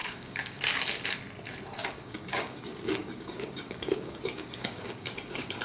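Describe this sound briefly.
A person chewing crisp hard-shell tacos.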